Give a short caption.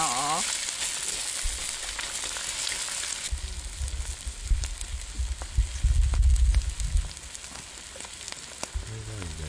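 Eggs sizzling as they fry in a small pan while being stirred with chopsticks.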